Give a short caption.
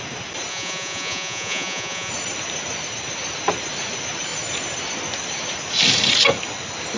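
Steady high-pitched drone of forest insects.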